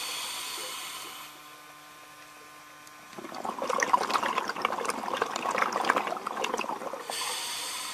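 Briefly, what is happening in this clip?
A scuba diver breathing through a regulator underwater.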